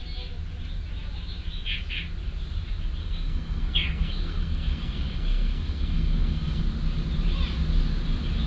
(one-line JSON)
{"title": "杉福村, Hsiao Liouciou Island - Birds singing", "date": "2014-11-01 11:07:00", "description": "Birds singing, Inside the rock cave", "latitude": "22.35", "longitude": "120.37", "altitude": "38", "timezone": "Asia/Taipei"}